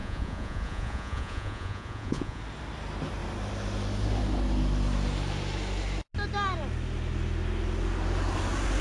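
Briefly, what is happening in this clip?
Street ambience of car traffic on a snowy road: a steady low rumble and hiss.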